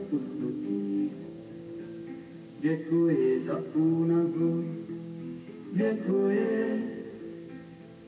praha, museum of communism - muzeumssong